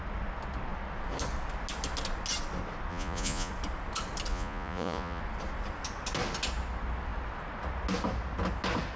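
Small metal parts of a 62TE automatic transmission's planet carrier clicking and clinking as it is pried apart by hand with a pick, with a few louder clanks near the end, over a steady low hum.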